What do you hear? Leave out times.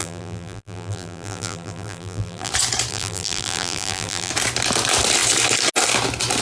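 Foil wrapper of a Panini Chronicles football card pack being torn open and crinkled by hand.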